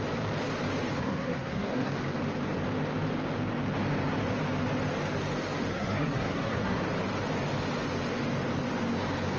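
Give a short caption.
Several racing karts' engines running together around an indoor track, a steady dense engine drone.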